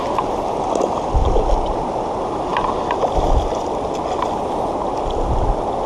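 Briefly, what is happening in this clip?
Shallow river running over a rocky bed: a steady rush of water, with scattered small clicks and a few short low thumps.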